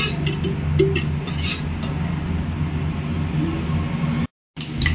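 Cooking oil being poured into a nonstick kadai, with light clinks of the glass oil container against the pan, over a low steady hum. The sound cuts out for a moment near the end.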